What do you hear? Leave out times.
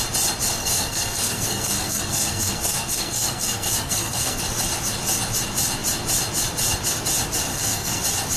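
Antique Haynes horizontal steam engine with a 2-inch bore and 2½-inch stroke, running steadily with a ball governor.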